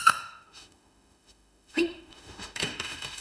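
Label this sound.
squeaky toy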